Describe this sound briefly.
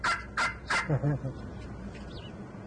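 Domestic turkey toms gobbling.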